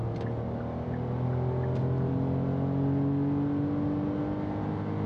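Hyundai Casper's naturally aspirated 1.0-litre three-cylinder engine and road noise heard from inside the cabin while cruising at about 64 km/h: a steady drone with little change in pitch.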